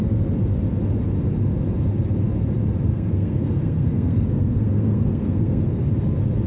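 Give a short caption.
Cabin noise of a jet airliner climbing out after takeoff: a steady low drone of the wing-mounted turbofan engine and rushing air, heard from inside the cabin by a window over the wing.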